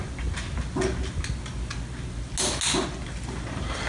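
Handheld dog-training clicker pressed and released, two sharp clicks a fraction of a second apart about two and a half seconds in, marking the instant the puppy touches the treat by the flag. Before it, faint light ticks of a dog's claws on a hardwood floor.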